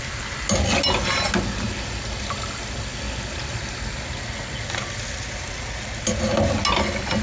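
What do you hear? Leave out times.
Lokma dough balls frying in hot oil, a steady sizzle. A metal slotted skimmer clinks against the pan in a few short bursts as it scoops out the fried balls.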